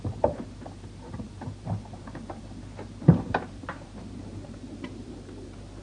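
Puppy chewing and pawing at a cardboard shoebox: faint, irregular small clicks and taps on the cardboard, with one louder knock a little before three and a half seconds in.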